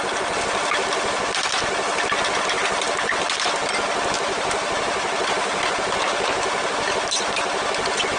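Chopped onion sizzling softly in oil in a nonstick frying pan, with scattered small crackles and a few louder clicks of a wooden spoon against the pan in the first half.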